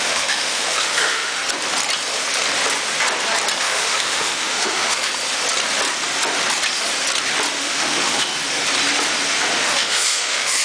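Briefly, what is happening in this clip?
Paper cup forming machine running: a steady, dense mechanical clatter from its forming stations.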